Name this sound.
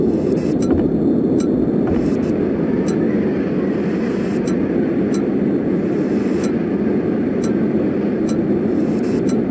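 ambient drone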